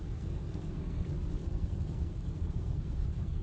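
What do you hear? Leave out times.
Subaru XT heard from inside the cabin while driving on a rain-soaked road: steady low engine and road noise with tyre hiss from the wet surface.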